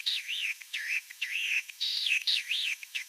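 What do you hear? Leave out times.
Latham's snipe singing.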